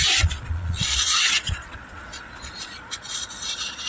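Freshly sharpened straight razor slicing through a sheet of paper as a sharpness test: two soft papery strokes, near the start and about a second in, then fainter rustling of the sheet.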